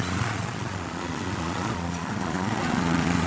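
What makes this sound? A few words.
traffic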